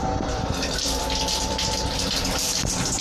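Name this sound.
faucet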